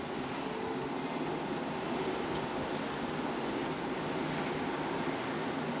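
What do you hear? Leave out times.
KK-2315 semi-automatic pallet stretch wrapping machine running.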